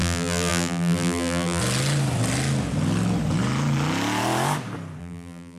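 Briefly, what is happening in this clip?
Off-road race buggy engines revving hard and unevenly as the buggies power through a muddy track.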